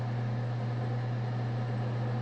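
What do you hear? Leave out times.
Electric machine spindle running with a steady hum and a strong low tone while a bit drills into a round steel part clamped in a vise.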